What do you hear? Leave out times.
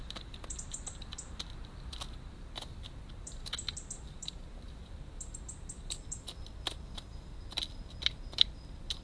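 Crows pecking food out of a plastic feeder dish: scattered sharp beak taps and clicks.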